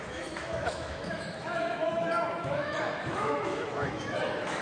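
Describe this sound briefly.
A basketball bouncing on a hardwood gym floor during play, with a steady hubbub of spectators' and players' voices echoing in the large gym.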